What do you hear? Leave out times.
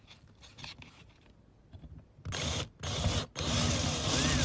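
Power drill run in a few short bursts.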